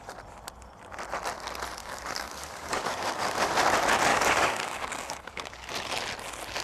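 Rough compost, still holding bits of leaves and twigs, rustling and crunching as it is tipped and worked onto a garden bed. It swells to its loudest about two and a half to four and a half seconds in, then dies down near the end.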